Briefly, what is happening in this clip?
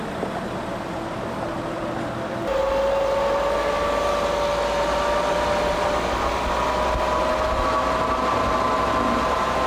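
Electric motor of the BMW C1-E scooter whining in several tones that rise slowly together as it accelerates, over street traffic noise.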